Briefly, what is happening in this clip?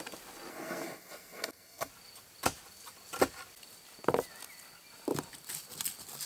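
Wood struck hard and repeatedly with a hand tool.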